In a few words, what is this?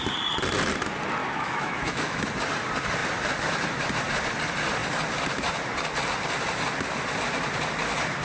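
firecrackers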